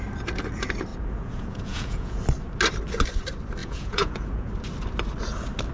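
A few sharp clinks and knocks of a metal kettle and a plastic jar being handled, clustered a little after the middle, over a steady low rumble.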